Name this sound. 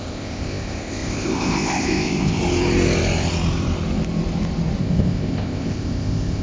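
road traffic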